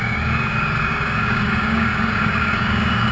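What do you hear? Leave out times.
Adventure motorcycle engine running while riding along a dirt track. Its pitch rises and falls with the throttle.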